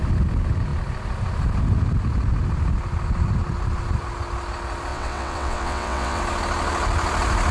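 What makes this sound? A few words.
motorhome engine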